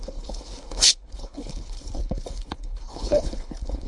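Plastic bubble-wrap packing in a cardboard box being handled and pulled about: a run of crinkles and small clicks, with one loud, short rustling burst about a second in.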